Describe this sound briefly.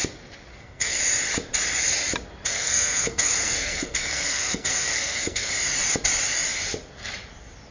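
Gravity-feed paint spray gun hissing steadily as it lays a light, dusty first coat of base paint on a car panel. The hiss cuts out briefly several times between passes.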